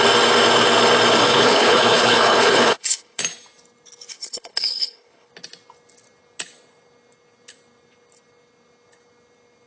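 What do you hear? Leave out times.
Drill press running a twist bit into a steel part.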